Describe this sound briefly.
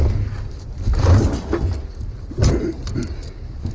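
A heavy, rusted steel barbecue grill being shoved and slid onto a trailer: irregular metal knocks, clanks and scrapes as it is worked into place.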